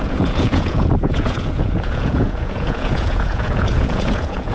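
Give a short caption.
Wind buffeting the microphone while riding a mountain bike down a trail, with the rumble of tyres on dirt and frequent clattering knocks and rattles from the bike.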